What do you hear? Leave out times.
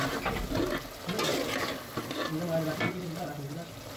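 A metal ladle stirs and scrapes chicken pieces around a metal pot.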